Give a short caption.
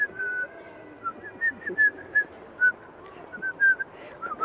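A person whistling a tune close to the microphone: a continuous run of short, wavering notes that slide up and down, with a few brief breaks.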